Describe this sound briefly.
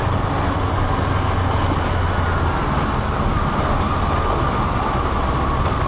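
Honda CBR500R's 471 cc parallel-twin engine running at low city speeds, heard from a camera mounted on the tank; the revs rise and fall with throttle and gear changes.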